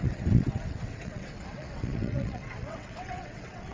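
Indistinct distant voices over steady outdoor background noise, with a loud low thump about half a second in.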